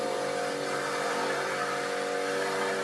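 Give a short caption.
Drain-clearing machine running steadily with its hose worked down a toilet bowl: a motor tone over a rushing noise.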